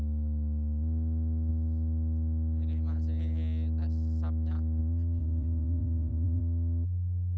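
A large sound system's stack of subwoofers (12 subwoofers in 24 single boxes) playing a loud, steady low bass test tone that steps to a new pitch a few times. A short hissy burst sounds over it near the middle.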